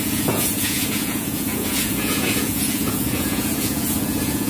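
An engine idling steadily with a fast, even low hum, with one short click about half a second in.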